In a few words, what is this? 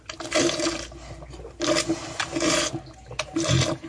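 cow drinking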